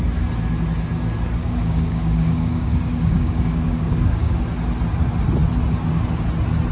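Engine idling steadily: a low, even hum that holds one pitch throughout.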